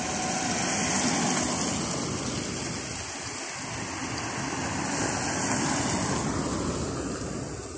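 Cars passing on a wet road, their tyres hissing through the water on the asphalt, swelling twice as vehicles go by and fading near the end.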